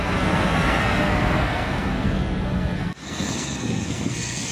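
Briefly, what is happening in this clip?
Road traffic passing at a roundabout.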